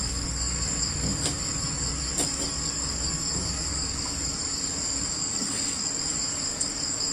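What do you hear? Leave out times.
Steady, high-pitched insect trilling.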